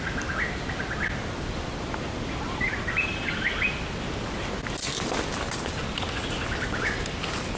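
Small birds chirping in short, high twittering phrases, with a cluster of sharp clicks and crackles about five seconds in, the first the loudest.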